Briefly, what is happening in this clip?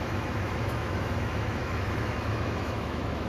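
Steady engine-room machinery noise: a loud, constant low hum with a rumbling haze above it, from the ship's generators and fans running while the main engine is stopped for scavenge inspection.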